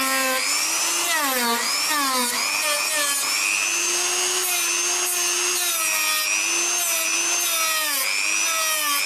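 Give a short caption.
Dremel rotary tool running fast with an abrasive bit, grinding paint and plastic away along a crack in a car bumper. Its high whine sags in pitch and recovers again and again as the bit is pressed into the plastic and eased off.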